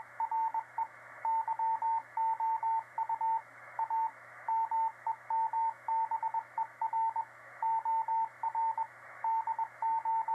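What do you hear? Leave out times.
Morse code (CW) signal on the 6-meter amateur band heard through an Icom IC-746PRO transceiver's speaker: a single steady beep tone keyed in dots and dashes over band hiss.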